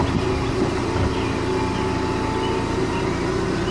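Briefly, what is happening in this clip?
Volkswagen Eos's power-folding hardtop retracting, with a steady low hum beneath.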